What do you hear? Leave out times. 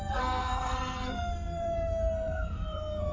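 Emergency-vehicle sirens wailing, two or more at once, their pitches slowly rising and falling and crossing each other as they pass, heard from inside a car.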